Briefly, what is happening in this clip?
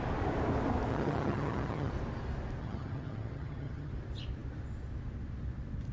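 Road traffic.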